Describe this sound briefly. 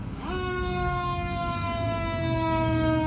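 Denver Fire Department heavy rescue truck approaching, its engine rumble growing louder.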